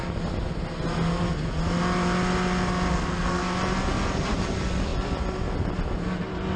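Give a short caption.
Four-cylinder dirt-track race car's engine heard from inside the cockpit, running hard the whole time. Its pitch dips briefly and climbs again several times as the driver lifts and gets back on the throttle.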